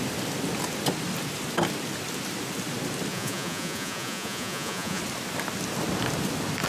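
Steady rain, with a single sharp knock about one and a half seconds in and a few fainter ticks.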